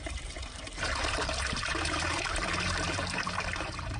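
Water trickling, then from about a second in a steady pour with fine splattering.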